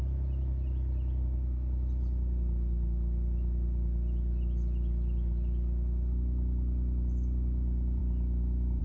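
2018 Kia Stinger GT2's twin-turbo 3.3-litre V6 idling steadily after a cold start, heard at the tips of its stock exhaust as a low, even drone.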